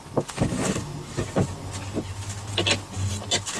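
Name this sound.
trim router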